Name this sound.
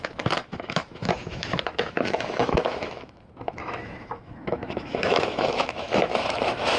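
tea packet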